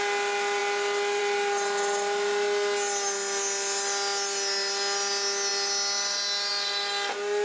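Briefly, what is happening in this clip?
Table-mounted router running at full speed with a steady high whine while a keyhole bit cuts a slot in a plywood board.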